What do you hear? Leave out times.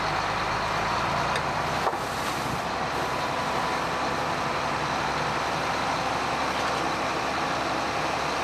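Heavy Shacman dump truck's diesel engine running steadily as the truck reverses and tips its bed.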